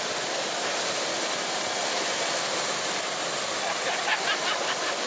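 Steady rushing roar of a boat under way in strong wind, with wind and spray noise on the microphone and a thin high whine running through it.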